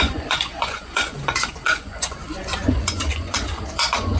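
Metal spoons clinking against eating bowls, one of them a small steel bowl, as noodles are spooned up: about a dozen short, bright clinks at irregular intervals.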